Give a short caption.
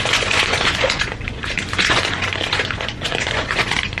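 Crinkling of a thin plastic cookie wrapper as a butter cookie is unwrapped by hand.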